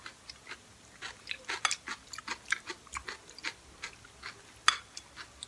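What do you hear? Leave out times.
Close-up chewing of crunchy fresh salad (cucumber, tomato, onion and white sirene cheese).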